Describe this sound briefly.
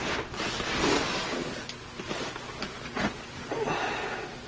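Handling noise: irregular rustles and light clicks of plastic tubs and a feeding cup as they are moved.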